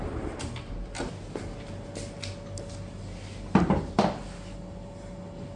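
Household handling clatter: a few light clicks and knocks, then two loud wooden knocks in quick succession a little past the middle, typical of a cupboard or door being opened and shut.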